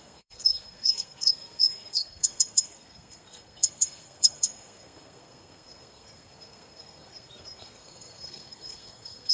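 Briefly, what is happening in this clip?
Golden-headed cisticola calling.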